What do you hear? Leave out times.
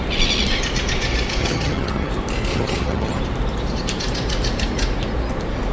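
Morning birds calling and singing over a steady low rumble of outdoor background noise.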